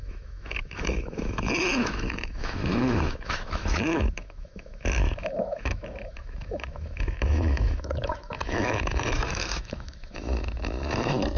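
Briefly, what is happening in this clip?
Muffled underwater sound picked up by a camera in its housing: a steady low rumble of water with scrapes and gurgles as the freediver moves, and a few short tones that bend up and down.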